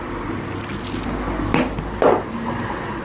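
Two sharp clicks about half a second apart as a plastic sesame-seed shaker is handled at the table, over a low steady hum. A voice begins near the end.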